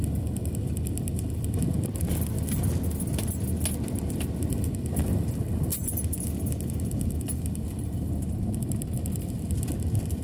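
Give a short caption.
Car driving through standing floodwater, heard from inside the cabin: a steady low rumble of tyres and water spray under the car, with scattered ticks of water and rain striking the body and windshield.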